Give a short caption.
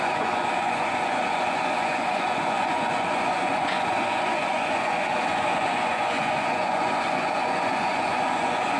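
Sliced potatoes deep-frying in a wok of hot oil: a steady sizzle and bubbling, with a few faint clicks.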